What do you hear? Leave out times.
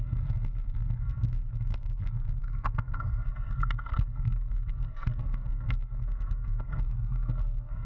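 Mountain bike riding fast down a rough dirt trail, heard from a camera on the front fork: a steady heavy rumble of wind and tyre on the ground.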